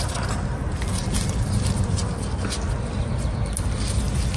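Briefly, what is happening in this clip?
Chilli plant leaves rustling with small sharp clicks and snaps as a gloved hand picks chillies off the stems, over a low rumble on the microphone.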